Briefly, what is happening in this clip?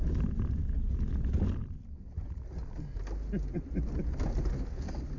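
Off-road vehicle driving slowly over a rough dirt trail.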